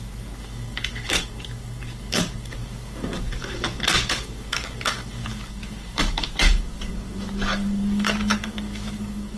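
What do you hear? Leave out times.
Irregular clicks and taps of a CD and its plastic jewel case being handled and set down on a wooden table.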